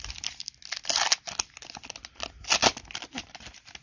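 A trading-card pack's crimp-sealed wrapper torn open and crinkled by hand, with irregular crackles, loudest a little after a second in and again near three seconds.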